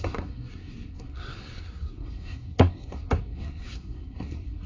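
Plastic action figures being handled and moved off a display floor: a few sharp clicks and knocks, the loudest about two and a half seconds in, with light rubbing in between.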